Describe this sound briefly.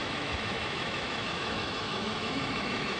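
RC model MAN heavy-haulage truck running slowly, its sound module playing a steady diesel truck engine, over a steady background din.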